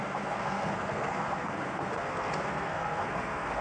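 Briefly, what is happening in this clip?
HO-scale model freight train's boxcars rolling past on a curved track: a steady rushing rumble of the wheels running on the rails.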